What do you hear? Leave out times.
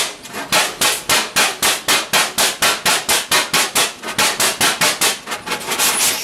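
Old 1930s butane-fuelled generator engine running, each exhaust beat a sharp crack.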